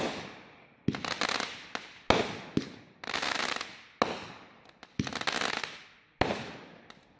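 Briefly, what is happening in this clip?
Rapacious, a Cutting Edge 500-gram consumer firework cake, firing its shots.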